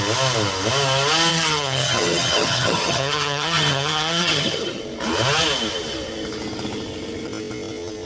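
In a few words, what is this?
chainsaw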